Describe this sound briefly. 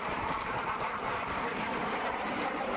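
Military fighter jet flying past overhead: loud, steady jet engine noise.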